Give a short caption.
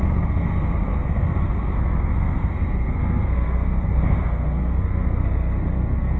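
Ford 3000 farm tractor engine running steadily.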